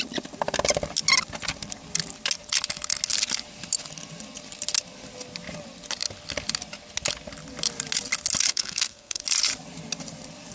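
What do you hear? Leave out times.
Plastic pieces of a Tech Deck Pyramid Point fingerboard ramp kit being handled and fitted together on a wooden table: a run of small clicks, rattles and rustling, busy for most of the first two-thirds and sparser after.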